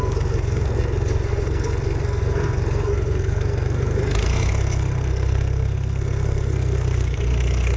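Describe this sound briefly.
Farmall H tractor's four-cylinder gasoline engine running steadily, heard up close from a camera mounted on the tractor.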